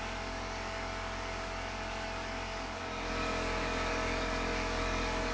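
Electric water pump running steadily as it pressurizes newly plumbed water supply lines for a pressure test; about three seconds in it grows louder and deeper, and near the end it shuts off and winds down over about a second.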